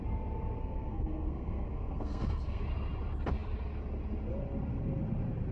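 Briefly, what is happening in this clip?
Steady low rumble of street traffic: a light diesel work truck pulls away while a car approaches.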